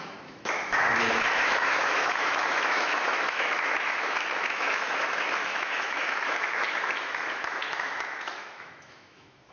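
Audience applauding: a few scattered claps, then full applause from about a second in, dying away near the end.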